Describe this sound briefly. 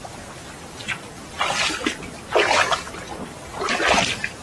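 Rubber boots wading through shallow river water.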